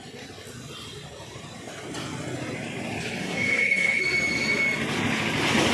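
Street traffic noise growing louder, with a high, steady squeal lasting about a second and a half, about three and a half seconds in.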